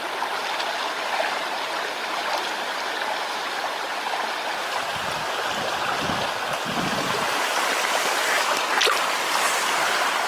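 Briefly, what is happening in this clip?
Shallow trout stream's water running steadily.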